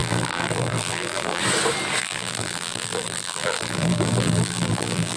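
A plastic-gloved hand punching down and kneading risen yeast dough in a plastic bowl: irregular soft slaps and squashes as the air is knocked out of the dough after proofing.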